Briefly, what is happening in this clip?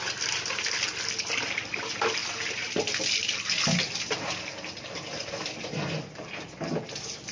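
Hose water running through a plastic-bottle water filter and splashing onto a concrete floor and into a plastic dipper as the filter is rinsed.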